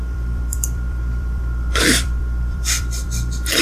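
Steady low electrical hum with a short breathy exhale from a person about two seconds in, then laughter starting just before the end.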